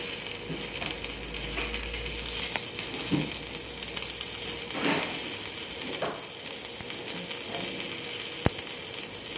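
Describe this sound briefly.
Stick (shielded metal arc) welding arc, sizzling and crackling steadily as a bead is run.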